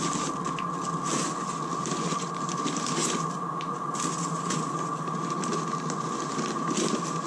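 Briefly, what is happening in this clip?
Crumpled newspaper packing rustling and crinkling in irregular handfuls as it is pulled out of a styrofoam-lined shipping box. A steady faint tone hums underneath.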